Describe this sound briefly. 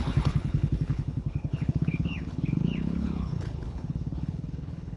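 A motor vehicle's engine running with a rapid even pulse.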